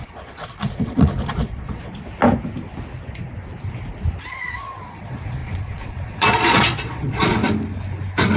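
Knife and hands working small raw fish on a wooden board: scattered knocks, the loudest a sharp one about two seconds in, and short scraping bursts in the last few seconds. A short animal call rises and falls about four and a half seconds in.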